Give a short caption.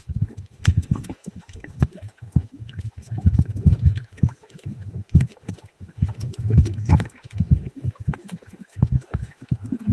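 Muffled underwater water noise picked up by a camera held below the surface: an irregular low sloshing and rumbling of moving water, broken by many small clicks and knocks.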